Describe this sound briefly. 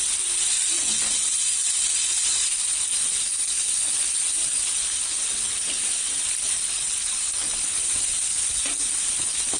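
Banana skipper caterpillars frying in a metal pan over a wood fire.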